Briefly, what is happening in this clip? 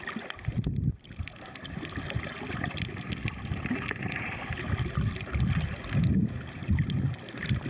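Water heard through an underwater camera: a steady gurgling and sloshing wash with a dense crackle of fine clicks, and a few heavier low surges of water movement.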